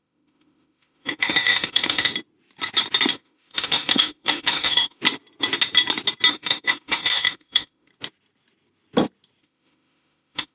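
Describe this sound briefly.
Steel wool rubbed briskly back and forth over the steel sliding handle of a Record No. 52 vice, blending out sanding scratches.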